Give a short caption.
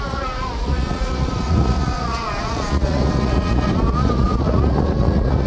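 Boeing 737-800's CFM56 jet engines running on the runway.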